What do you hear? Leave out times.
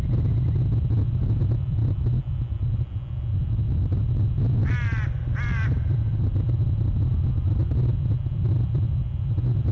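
Steady loud low rumble.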